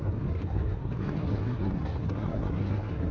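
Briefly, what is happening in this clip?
Motorcycle riding at highway speed: a steady engine drone under loud wind noise on the microphone.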